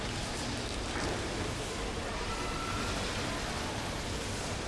Uttara, Dhaka, Bangladesh - Afternoon ambience, a neighbourhood in Uttara, Dhaka
Uttara is a upper middleclass/ middleclass neighbourhood built near Dhaka internation airport, outside the main city area. This a summer afternoon recording, I was standing with the mic on a small street, off-main road.